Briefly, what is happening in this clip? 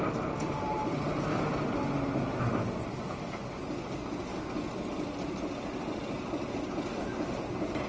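A locomotive moving slowly over yard track while shunting.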